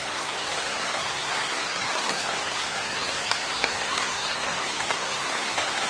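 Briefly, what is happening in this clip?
Steady rain falling on a puddle and wet gravel.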